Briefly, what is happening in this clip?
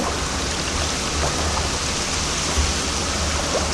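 Cruise ship MSC Poesia passing close by: a steady low hum from the ship with water washing along its hull.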